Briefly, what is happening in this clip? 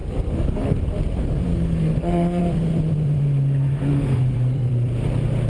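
Honda Civic EK9's four-cylinder engine being driven hard through an autocross course.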